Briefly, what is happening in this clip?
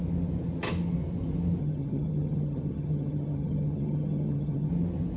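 Inside a Hiroshima Electric Railway 1900-series tram (ex-Kyoto city tram): a steady hum over a low rumble.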